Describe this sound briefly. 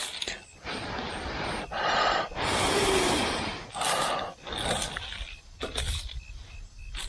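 A person blowing in a series of long breaths onto smouldering embers in a tinder bundle of dry grass and pine needles, coaxing a campfire to catch flame.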